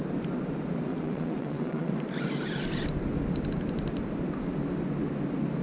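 Spinning reel being cranked during a lure retrieve, its gears running with a steady hum carried through the rod. A brief rustle comes a little past two seconds in, then a quick run of about eight small clicks.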